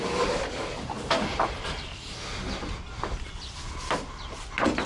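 A low steady rumble with scattered sharp knocks and clunks, a pair of them close together near the end.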